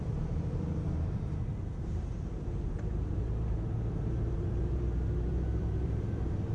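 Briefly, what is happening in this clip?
Scania R450 truck under way: the diesel engine runs under a steady low rumble of road noise, its note rising and falling a few times as the revs change. A single sharp click late on.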